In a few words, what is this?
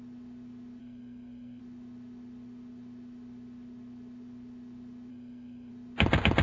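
clicks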